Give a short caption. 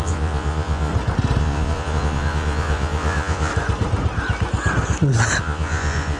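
Motorcycle engine running steadily under way, its exhaust heard as a fast, even beat of low pulses, recorded from the rider's seat.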